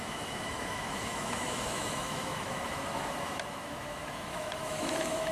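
Class 377 Electrostar electric multiple unit approaching on third-rail track: steady running noise with a thin electric whine, a lower tone rising gently in the second half, and a few sharp clicks of wheels over the track.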